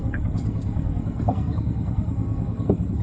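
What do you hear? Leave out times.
A small engine running steadily at an even pitch.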